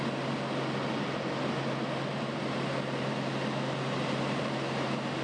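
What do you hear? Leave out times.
Helicopter in flight: a loud, steady drone of engine and rotors with a strong low hum under an even rushing noise.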